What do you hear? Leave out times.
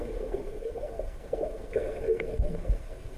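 Muffled underwater sound from a camera held below the river's surface: gurgling and rumbling of moving water and bubbles.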